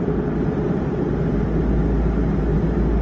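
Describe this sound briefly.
Steady cabin noise of an airliner at cruise: the even, deep drone of the engines and rushing air, heard from inside the passenger cabin.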